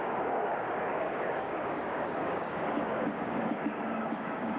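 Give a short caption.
A large stadium crowd in a domed arena cheering and clamouring, a dense steady roar of many voices.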